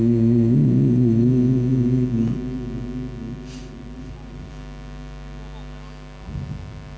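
A man's voice chanting Quran recitation through a microphone and loudspeaker in one long, wavering held note that fades out about two and a half seconds in. After it, a steady electrical mains hum from the sound system remains, with a brief bump near the end.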